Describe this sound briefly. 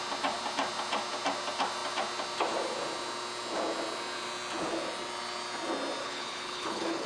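Chevalier automatic surface grinder running its automatic cycle.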